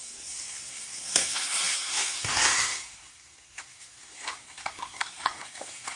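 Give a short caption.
Oil palm fronds rustling and cracking as they are cut.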